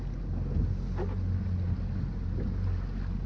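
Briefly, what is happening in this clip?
Fishing boat's engine running steadily at trolling speed, a deep even hum, with wind buffeting the microphone and water rushing along the hull.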